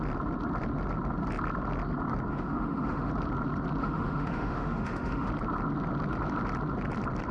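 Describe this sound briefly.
Riding noise from a camera on a moving bicycle: tyres rolling on a dirt and gravel path, with a steady rush and many small rattles and clicks.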